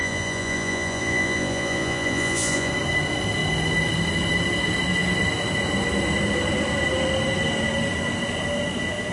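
London Overground Class 378 Electrostar electric train pulling away, its traction motors giving a whine that slowly rises in pitch as it gathers speed, over a steady high squeal from the wheels. A brief hiss comes about two seconds in.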